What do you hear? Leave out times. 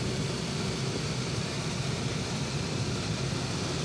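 A convoy of Yamaha NMAX scooters running along a street, with steady engine, road and wind noise.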